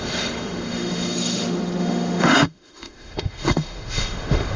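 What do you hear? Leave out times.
Steady electric motor hum from the lathe, with metallic clinks as the slotted brake disc is handled at the chuck.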